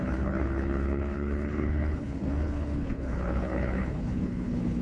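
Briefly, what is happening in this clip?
CFMoto 400NK's parallel-twin engine accelerating hard up through the gears: its pitch rises steadily, breaks at each shift, and rises again, about four pulls in all. The engine pulls cleanly without bogging on new NGK iridium spark plugs.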